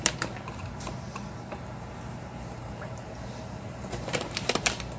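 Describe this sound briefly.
A metal spoon scooping citric acid powder out of a crinkly foil-lined pouch: rustling with light clicks, in two short bursts, over a steady low hum.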